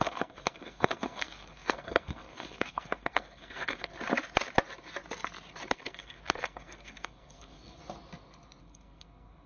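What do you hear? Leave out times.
Hot Wheels blister pack being torn open by hand: cardboard backing card ripping and plastic blister crinkling.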